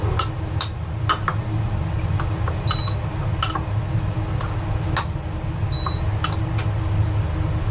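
Irregular clacks of a pestle working in a small mortar, grinding garlic, kencur, chili and sugar with tamarind water for pecel peanut sauce. A short high beep sounds about every three seconds over a steady low hum.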